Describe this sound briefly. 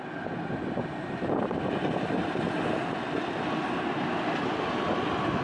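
Kassel RegioTram (Alstom RegioCitadis light rail vehicle) running past at low speed.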